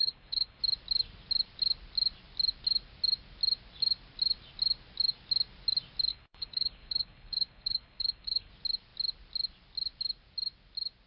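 Cricket-like chirping: short, even chirps at a steady rate of about four a second, over a low hum, with a momentary drop-out about six seconds in.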